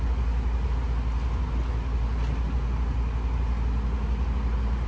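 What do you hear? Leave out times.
Scania N230UB OmniCity bus's diesel engine running with a steady low drone, no revving.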